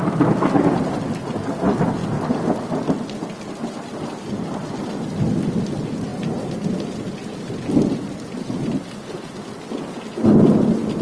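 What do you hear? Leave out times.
Thunder rolling over steady rain.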